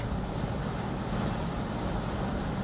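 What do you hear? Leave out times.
Steady road noise from a car being driven at speed: a continuous low rumble of tyres and engine with a rushing hiss above it.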